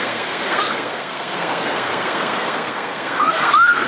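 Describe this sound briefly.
Steady rushing and splashing of an artificial waterfall over rocks.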